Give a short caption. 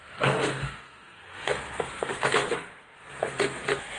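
A scouring sponge scrubbing a perforated metal telephone earpiece cover in four short rubbing bouts with a few sharp clicks.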